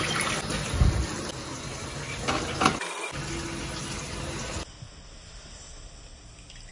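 Kitchen tap running a steady stream of water into a stainless steel sink. The rush of water stops a little past halfway, and the sound drops away.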